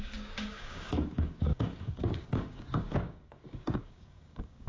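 Knocks and clicks of a hard plastic carrying case being handled on a wooden floor, its latches worked by hand: about a dozen sharp strikes over three seconds, thinning out and growing fainter near the end.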